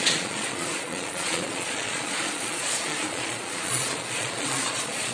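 Handheld whiteboard eraser wiping across a whiteboard in repeated faint swishing strokes, rubbing off marker writing.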